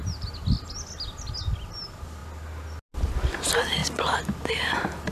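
A small bird chirping a quick run of short, high, sliding notes, then, after an abrupt cut, close whispering with rustling and handling noise.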